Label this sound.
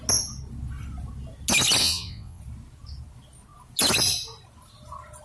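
lovebird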